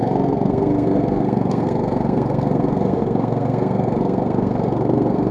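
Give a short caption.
Briggs & Stratton single-cylinder petrol engine of a walk-behind rotary lawn mower running steadily.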